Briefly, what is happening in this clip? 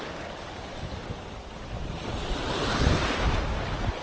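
Sea waves breaking and washing up the shore.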